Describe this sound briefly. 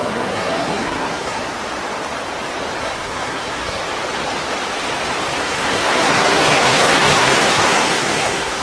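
Ocean surf.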